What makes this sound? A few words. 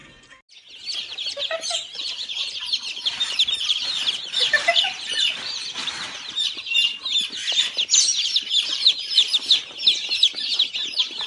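chicks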